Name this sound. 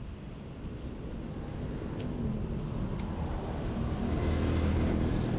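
road traffic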